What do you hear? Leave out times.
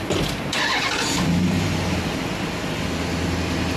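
A thump.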